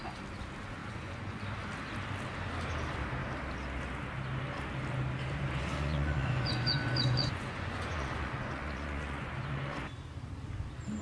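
A small bird gives two quick runs of four or five high chirps, one at the start and one about six seconds in, over a steady hiss that swells and then cuts off abruptly near the end.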